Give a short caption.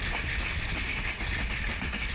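Passenger train running along the track, heard from an open carriage window: a steady loud rumble and rattle with wheels clicking over the rail joints.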